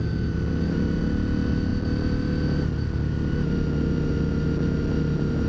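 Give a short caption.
Honda RC51 V-twin sport bike engine running at a steady cruise under the rider, heard from on the bike with wind rush, plus a steady high whine.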